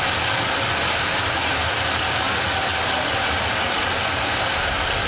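Diamond wire saw running through concrete: the cutting wire whirring over its guide pulleys as a steady mechanical noise, with a low hum that swells near the end.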